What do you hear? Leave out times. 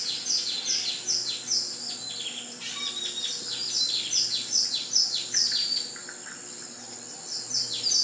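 Birdsong from a nature video played on a television.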